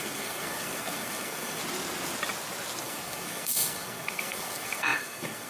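Steady hiss of rain. About three and a half seconds in comes a sharp knock as the lid comes off a glass jar candle, followed by a few quick clicks and a sharper snap as a wand lighter is clicked to light it.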